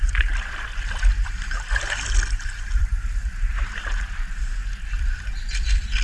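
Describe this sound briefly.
Fishing reel being cranked to bring in a hooked fish: a steady whirring with scattered light clicks, over a strong low rumble.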